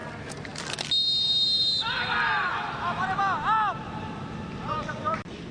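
A referee's whistle blown once in a single long blast about half a second in, followed by players shouting on the pitch.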